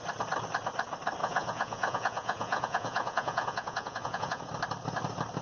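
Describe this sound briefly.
1977 Peterbilt 359's diesel engine running steadily, just revived after sitting for 18 years.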